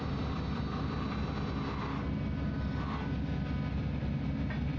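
Steady, loud low drone of a survey ship's engines and machinery, with faint steady tones above it.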